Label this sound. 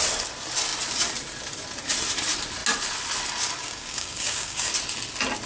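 cooking pot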